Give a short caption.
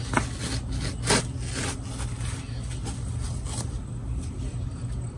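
Rustling and scraping of a fabric upholstery cover being pulled off a foam cushion over crinkly plastic sheeting.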